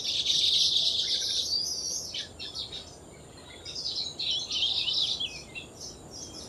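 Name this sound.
weaver bird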